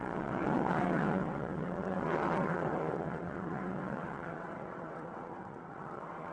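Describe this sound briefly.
Blue Angels F/A-18 jets passing overhead.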